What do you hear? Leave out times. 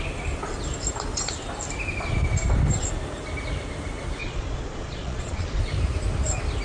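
Several wild birds calling in a tree canopy.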